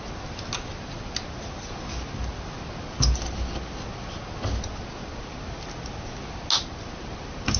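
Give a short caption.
LEGO plastic bricks being handled and pressed together: scattered small clicks and light rattles in short clusters.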